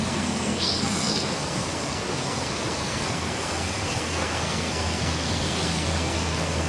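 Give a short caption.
Outdoor woodland ambience: a steady hiss of background noise with a few short, high bird chirps.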